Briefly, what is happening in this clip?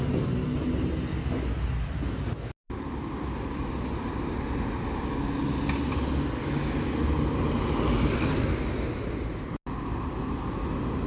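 City buses and street traffic passing: bus engines running and tyres on the road, heard in several short takes cut together, with brief sharp breaks in the sound.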